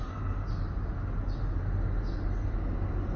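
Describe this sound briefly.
Steady low rumble.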